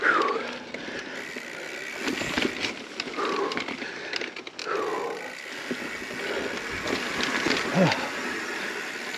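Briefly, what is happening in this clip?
Mountain bike rolling fast over a dirt trail.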